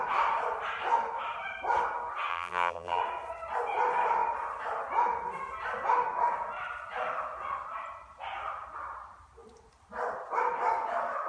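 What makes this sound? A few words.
dog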